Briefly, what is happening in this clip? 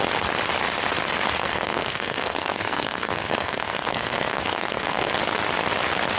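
Rain falling on an umbrella, heard from beneath it.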